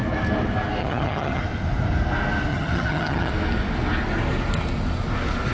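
Steady low rumble of outdoor traffic noise, with no distinct events standing out.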